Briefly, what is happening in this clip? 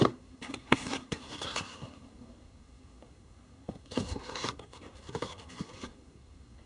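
Hands handling a Netgear AirCard 785S mobile hotspot over its cardboard box: light clicks, taps and rubbing scrapes in two bursts.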